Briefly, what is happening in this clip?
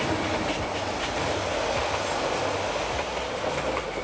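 Vietnam Railways passenger train led by a D19E diesel locomotive passing close by, its wheels running over the rails with a steady loud rumble.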